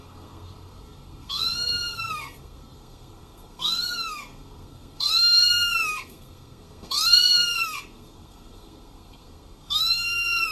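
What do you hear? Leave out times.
A series of cat meows.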